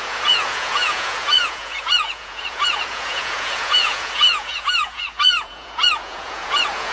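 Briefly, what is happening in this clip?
A flock of birds calling.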